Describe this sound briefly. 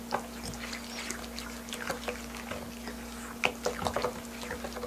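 Wooden spoon stirring a thick, wet chili-pepper seasoning paste in a stainless steel pan: soft wet squelching with scattered light scrapes and taps against the pan. A faint steady hum runs underneath.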